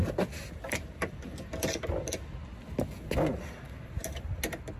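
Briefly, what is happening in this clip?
Irregular metal clicks and scrapes from a thin tool prodding at a truck's door handle and latch, working to free a stuck handle. A low rumble sits under the clicks.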